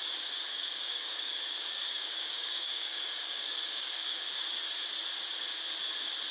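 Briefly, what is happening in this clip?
Steady hiss with a constant high-pitched whine, unchanging throughout.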